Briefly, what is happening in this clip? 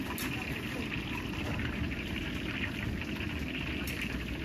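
Steady cooking noise at a street-food stall: a low rumble under a frying hiss, with a few light clicks of utensils.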